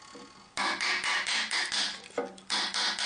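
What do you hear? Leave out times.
Wood chisel being struck in rapid, even blows, cutting into a hackberry bow stave clamped in a steel vise.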